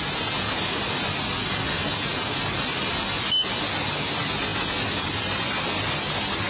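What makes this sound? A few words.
background hiss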